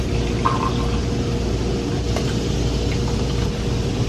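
Coffee maker brewing: a steady hiss of hot water, with a faint steady hum underneath.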